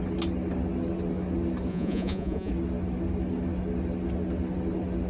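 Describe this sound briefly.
Steady drone of an airliner's engines and air flow heard inside the passenger cabin.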